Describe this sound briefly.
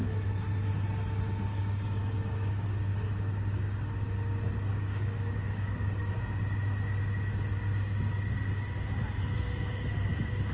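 Inside a moving MTR East Rail Line MLR (Metro-Cammell) electric multiple unit: a steady low hum with a motor whine that rises slowly in pitch as the train gathers speed.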